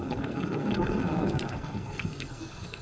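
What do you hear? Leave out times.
Scuba regulator exhaust bubbles, heard underwater.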